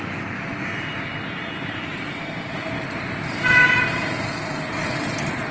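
Steady city traffic noise, with a short vehicle horn toot of about half a second around three and a half seconds in.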